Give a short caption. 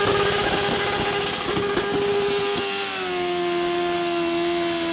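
A small engine with a chainsaw-like sound revving up to a high, steady pitch.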